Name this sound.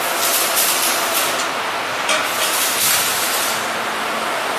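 machinery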